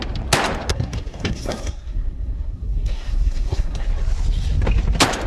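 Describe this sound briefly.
Shotgun shots fired at passing sea ducks.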